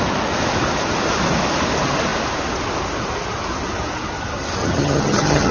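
Ocean waves washing onto a beach, a steady rushing hiss that swells louder near the end as a wave comes in.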